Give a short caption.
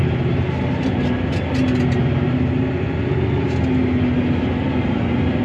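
Claas Arion 650 tractor's six-cylinder diesel engine running steadily under load, heard from inside the cab, as the tractor pushes grass silage with its front loader.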